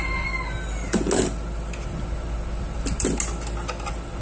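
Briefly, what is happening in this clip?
Light plastic clicks and rattles of wires and a connector being handled inside the sheet-metal housing of an ion blower, as a loose connector is reseated.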